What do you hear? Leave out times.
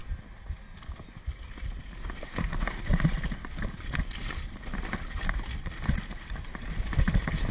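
Downhill mountain bike rattling over a rocky trail: tyres crunching on loose stones, with constant small knocks and clatter from the bike over a low rumble.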